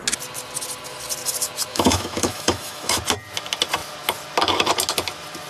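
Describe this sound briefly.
Steel feed-handle rods clinking and knocking against each other and the bench drill's feed hub as they are fitted and screwed in by hand: irregular sharp metallic clicks and taps.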